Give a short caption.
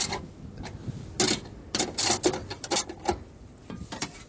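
Clicks, knocks and metal-on-metal clatter of hand tools and parts: a socket wrench turning bolts on the Prius hybrid battery case and brackets, and metal panels being fitted back.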